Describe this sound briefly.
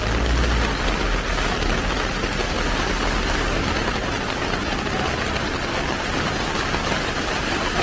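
Heavy rain with large drops pattering on an umbrella: a steady, loud hiss.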